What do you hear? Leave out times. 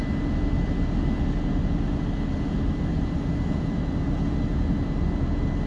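Steady low rumble inside a light rail tram standing at a stop.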